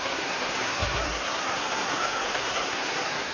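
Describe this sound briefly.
Fountain water splashing steadily from a high bowl into a stone basin.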